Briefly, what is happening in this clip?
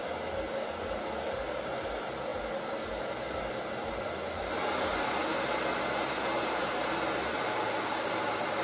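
Handheld electric hair dryer running steadily, a continuous rushing blow with a faint steady whine.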